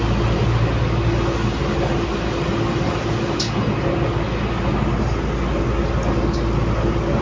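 Interior running noise of an Auckland AM class electric multiple unit travelling along the line: a steady low rumble of wheels on rail with a steady hum over it, and one brief sharp tick about three and a half seconds in.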